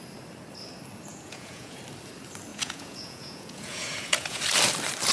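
Rustling of dry leaf litter on a forest floor, becoming loud in the last second and a half. Before it, a few faint, short high chirps.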